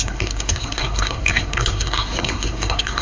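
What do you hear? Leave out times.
A spoon stirring thick yogurt in a bowl: irregular clicks and scrapes of the spoon against the bowl's sides.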